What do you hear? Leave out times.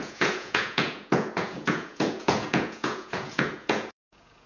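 Irish dance hard shoes beating a wooden floor in quick, even clicks and stamps of drill steps.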